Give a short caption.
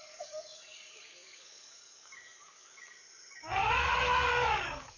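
Outdoor nature sound.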